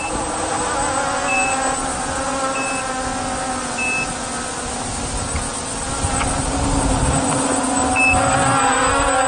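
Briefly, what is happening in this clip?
A small quadcopter hits the ground with a thump.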